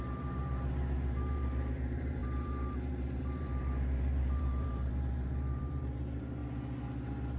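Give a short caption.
Engine of a ride-on roller running steadily as it rolls a bed of stone flat.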